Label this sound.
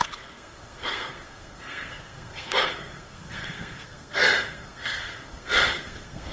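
breathing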